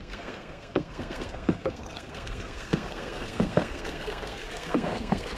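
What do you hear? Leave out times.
Choppy lake water slapping and splashing against a paddleboard, with irregular splashes and wind buffeting the microphone.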